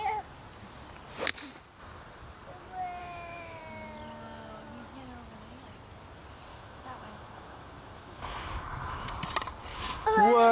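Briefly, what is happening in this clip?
A golf club striking a ball on a tee shot.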